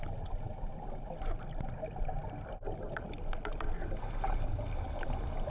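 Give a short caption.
Muffled underwater sound picked up through an action camera's waterproof housing: scuba regulator exhaust bubbles gurgling in irregular swells, with scattered clicks and knocks.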